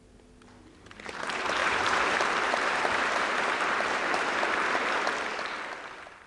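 Audience applauding, starting about a second in as the last note of the flute and harp fades, then dying away near the end.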